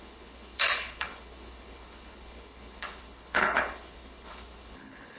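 Glass bowls clinking against each other or the countertop as they are handled: two sharp clinks about three seconds apart, each followed by a lighter second knock, with a faint tick between.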